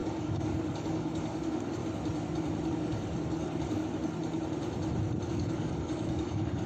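A steady mechanical hum with a constant low tone, unchanging throughout.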